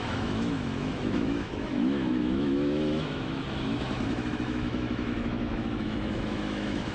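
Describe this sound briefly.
Husqvarna TE300i two-stroke dirt bike engine being ridden hard, revving up and down repeatedly with the throttle.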